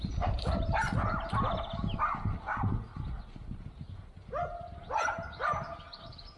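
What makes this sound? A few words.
dog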